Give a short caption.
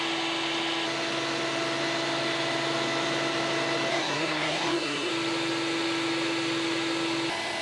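Small axial electric fan running steadily, blowing air through the fins of an aluminium transmission-cooler radiator: a continuous whir with a steady hum.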